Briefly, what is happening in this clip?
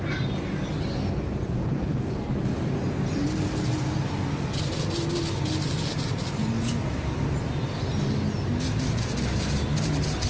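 A dog barking in short runs of three to five quick barks.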